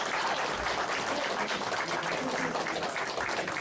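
Audience applauding steadily, with a few voices talking underneath.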